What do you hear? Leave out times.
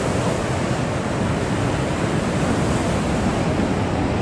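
Heavy ocean surf breaking and churning in rough water, a loud continuous rushing roar.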